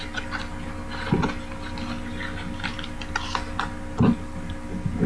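Paper craft pieces being handled: light clicks and rustles of cardstock punch-outs being picked up and sorted, with a few soft thumps, the loudest about four seconds in.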